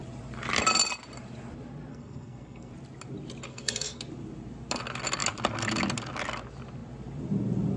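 Ice cubes clattering into a tall glass in a short, loud burst. Then sparkling water is poured from a can over the ice, with a fizzing, crackling hiss for a second or two.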